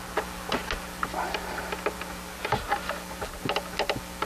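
Clear plastic tubing being fed by hand down the dipstick tube of a Kawasaki STX-15F jet ski engine. It makes a run of irregular small clicks and taps as the tubing and fingers knock against the engine.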